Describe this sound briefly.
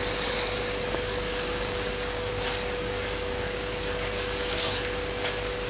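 A steady faint tone throughout.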